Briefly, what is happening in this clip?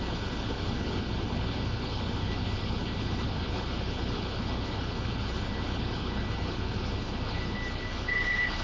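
Steady diesel engine rumble from a container reach stacker working beside the truck.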